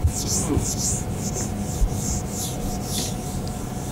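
A whiteboard eraser wiping the board in faint, repeated hissing strokes that die away near the end.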